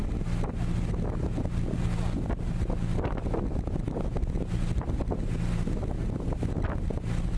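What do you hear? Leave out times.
Ferry's engine running with a steady low drone, with wind buffeting the microphone over it.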